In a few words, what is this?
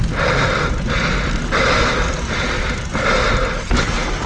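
breathing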